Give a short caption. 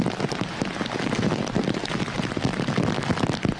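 Heavy typhoon rain pelting down, a dense, steady crackling patter.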